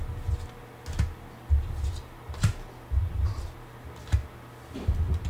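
Tarot cards being handled and laid on a table: irregular soft thuds and sharp clicks.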